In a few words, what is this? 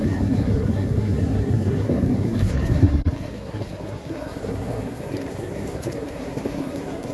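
car engine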